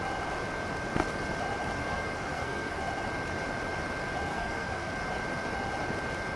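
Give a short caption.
3D printer running.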